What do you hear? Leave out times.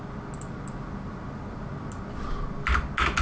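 A few faint computer keyboard keystrokes: a handful of scattered taps early.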